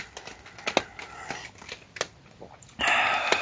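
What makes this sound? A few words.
rain on tarp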